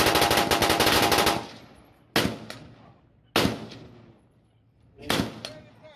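AK-pattern rifle gunfire at a shooting range: a fast, dense string of shots for about the first second and a half, then three single shots spaced a second or more apart, each trailing off in echo.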